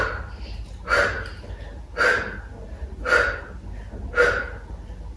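A woman's short, sharp exhalations, six of them about a second apart, each one pushed out with a rep of a lying abdominal lift.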